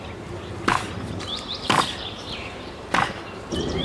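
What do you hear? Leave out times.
Fist strikes on a portable wooden makiwara striking board strapped to a tree.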